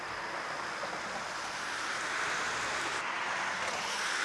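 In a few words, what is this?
river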